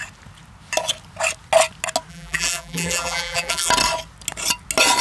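Irregular scrapes and clinks of a metal utensil against a frying pan as stir-fried chicken and vegetables are scraped out onto an enamel plate.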